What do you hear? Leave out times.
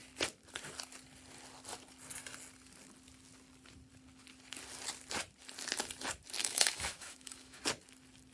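Slime full of foam beads being mixed and squeezed by hand, giving a run of sharp clicks and crackles from the beads and sticky slime.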